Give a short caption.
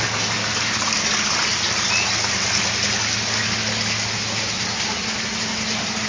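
Water pouring steadily from a PVC return pipe into an aquaponics fish tank, splashing onto the water surface, over a steady low electric hum from the system's water pump.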